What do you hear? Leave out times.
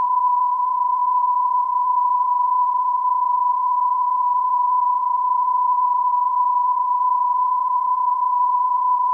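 Steady 1 kHz line-up tone recorded on videotape alongside colour bars, a single unbroken pitch held at constant level. It is the audio reference used to set recording and playback levels.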